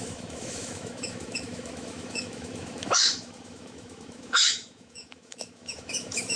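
Small dogs on a couch, with two brief, loud, breathy sounds from them about a second and a half apart, a few seconds in, over a low steady background.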